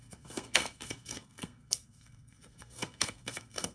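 Tarot cards being handled on a table: a string of irregular sharp clicks and taps as the cards are shuffled and laid down.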